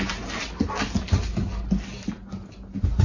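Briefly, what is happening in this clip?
Great Pyrenees dog sounds with a run of short clicks and scuffs as she moves about on a tile floor.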